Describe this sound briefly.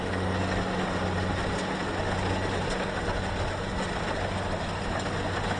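Kubota rice combine harvester's diesel engine running steadily, with a regular low throb, as the tracked machine crawls through a soft, muddy paddy field.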